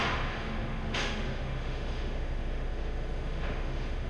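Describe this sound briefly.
Narrowboat diesel engine running steadily, a loud low rumble echoing in a brick canal tunnel.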